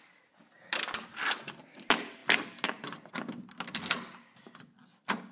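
A door's chain lock and brass knob being worked: a run of sharp metal clicks and rattles starting about half a second in, as the door is unlocked and opened.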